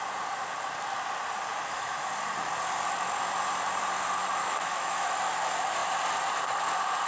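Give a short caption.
Wind rushing over the microphone of a moving Yamaha Majesty S scooter, with the drone of its single-cylinder engine underneath.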